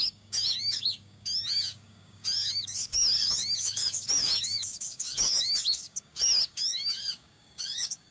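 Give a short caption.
Sunbird lure recording: kolibri ninja (konin) and sogon sunbirds calling in an excited, rapid stream of high, quick arched chirps, with only brief breaks.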